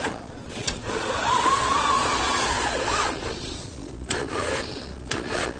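Window blinds being closed: a few clicks, then a rasping rub of slats and cord for about two seconds with a faint squeak, and another short rub near the end.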